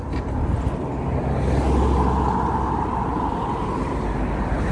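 A car passing close by on the road, its tyre and engine noise swelling about one and a half seconds in, with a deep rumble underneath.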